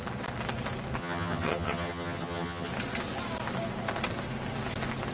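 Distant passenger train approaching: a low, steady rumble under outdoor ambience, with one sharp click about one and a half seconds in.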